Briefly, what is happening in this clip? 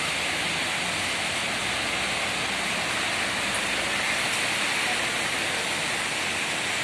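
Heavy rain falling, with water running off: a steady, even hiss.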